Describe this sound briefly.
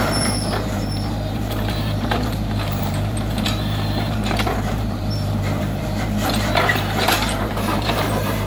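Mini excavator's diesel engine running steadily while its grab drops and shifts debris into a dump truck's steel bed, with scattered clanks and crashes.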